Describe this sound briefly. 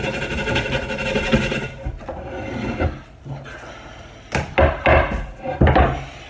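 Sandpaper rubbed by hand over a wooden table piece in back-and-forth strokes, broken by a few sharp knocks.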